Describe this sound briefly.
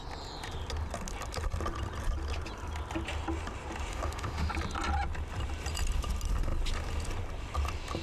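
Steady low outdoor rumble.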